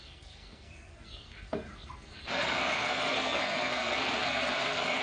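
Small electric mini food chopper starts about two and a half seconds in and runs with a steady whirr. It is grinding shallots, garlic, candlenuts, ginger, galangal and onion with a little oil into a rendang spice paste.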